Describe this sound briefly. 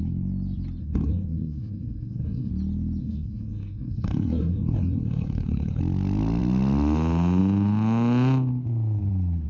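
Exhaust of a 1999 Toyota Altezza's 3S-GE 2.0-litre four-cylinder, heard right at the tailpipe.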